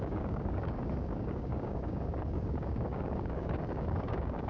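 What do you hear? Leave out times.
Strong wind buffeting the microphone.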